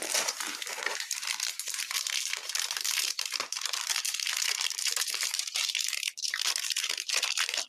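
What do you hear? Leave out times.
Thin clear plastic film crinkling as it is peeled off a new stencil and handled.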